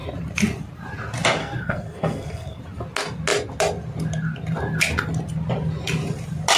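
Raw eggs being cracked into a steel mixing bowl of cornflour-coated chicken: a scattering of short sharp clicks and cracks of shell, the loudest near the end.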